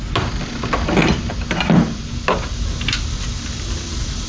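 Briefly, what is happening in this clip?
Scattered metallic clicks, clinks and knocks of hand tools and loosened parts in a Toyota Sienna V6 engine bay, as bolts are taken out to remove the throttle body and intake manifold.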